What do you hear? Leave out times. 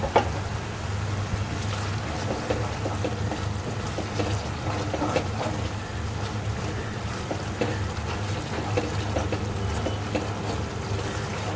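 Thick onion-tomato spice masala bubbling as it simmers in an aluminium pot, with scattered small pops over a steady low hum. The paste has been fried down until the oil rises to the top.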